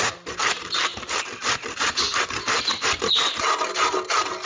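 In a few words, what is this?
box grater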